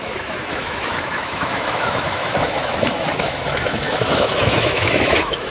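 Pair of racing bulls galloping through a flooded rice paddy, their hooves and the plough-like sledge splashing water and mud. The splashing grows louder as they approach and stops abruptly near the end.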